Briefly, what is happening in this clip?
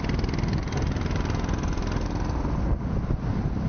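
Motorcycle on the move: a steady rush of wind over the microphone mixed with engine and road noise.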